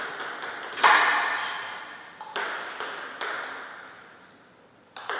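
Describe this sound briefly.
Table tennis rallies: a celluloid ball clicking sharply off rubber bats and the tabletop in quick strings of hits, each click trailing off, with short gaps between points.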